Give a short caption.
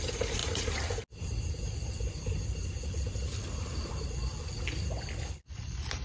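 Steady rushing, trickling water-like noise with a faint hum and a few light clicks, broken by three brief dropouts.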